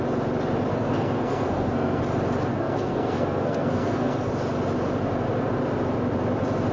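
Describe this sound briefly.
A ferry's engines and machinery droning steadily, heard on the open car deck: a constant low hum with several steady low tones under a broad rumble, as the ship approaches its berth.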